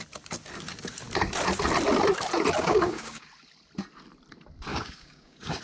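Hand ice auger cutting through thin ice, crunching and scraping as it churns up ice chips and slushy water. The grinding stops suddenly a little under three and a half seconds in, and a few scattered knocks follow.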